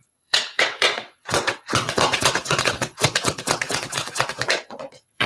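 A deck of oracle cards shuffled by hand: a rapid, uneven run of papery card clicks and flicks. It starts about half a second in and breaks off briefly near the end.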